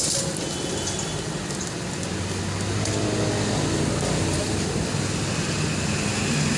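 Low, steady hum of a motor vehicle engine running nearby, growing a little louder about two seconds in. A few faint clicks come from small metal engine parts being washed by hand in a steel bowl of petrol.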